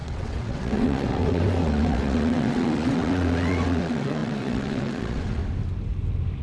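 Water-jet Rescue Runner rescue scooter's engine revving up as it pulls away, then running at a steady pitch over the hiss of its jet spray and wake. It fades out about five seconds in.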